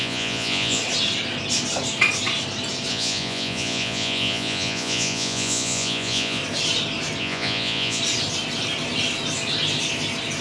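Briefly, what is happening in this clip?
Many birds chirping and calling continuously, a dense, unbroken chatter of high chirps, over a faint steady hum.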